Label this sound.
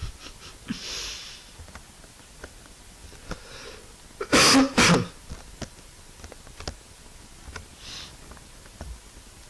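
person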